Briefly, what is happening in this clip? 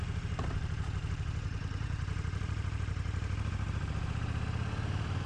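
Motorcycle engine pulling away and running under way, with wind rushing over the camera.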